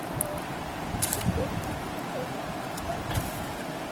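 A few faint clicks and ticks from metal kitchen tongs lifting the backbone off a cooked salmon on a paper plate, over a quiet steady outdoor background.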